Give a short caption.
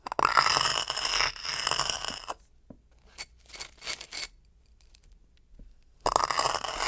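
Kinetic sand crunching and grating as a glass dish is pressed down onto a sand-covered glass cup, grains grinding between the two glass surfaces.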